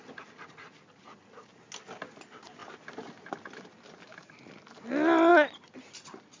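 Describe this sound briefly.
Dog panting.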